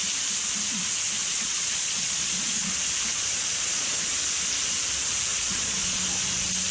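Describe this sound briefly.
Hurricane wind and heavy rain.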